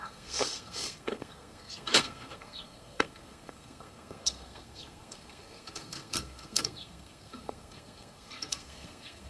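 Cooking utensils being handled: scattered light clicks and knocks, the loudest about one and a half seconds in, with two short hisses about half a second in.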